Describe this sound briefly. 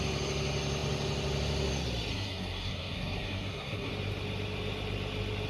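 A fishing boat's engine running steadily.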